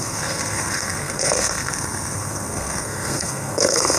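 Steel spoon scraping and clinking against steel cookware in two short bursts, about one and a half seconds in and again near the end, with a single click between them.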